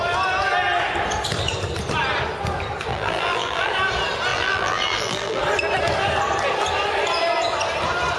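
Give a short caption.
A basketball bouncing and thudding on a wooden gym floor during play, under players' and bench voices calling out, echoing in a large hall.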